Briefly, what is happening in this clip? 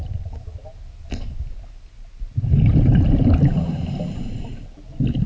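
A scuba diver breathing through a regulator underwater.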